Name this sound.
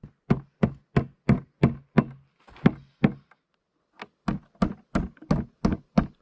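hammering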